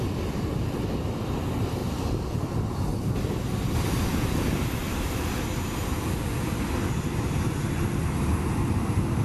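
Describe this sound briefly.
Boeing 737-800's CFM56-7B jet engines running at idle while the airliner holds position on the taxiway.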